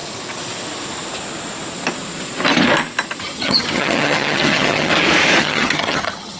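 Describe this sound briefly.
A few scattered footsteps on a wooden deck.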